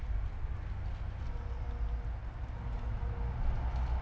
all the mornings of the ... - aug 18 2013 sunday 10:39